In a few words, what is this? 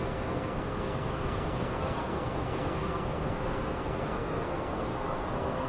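jet engine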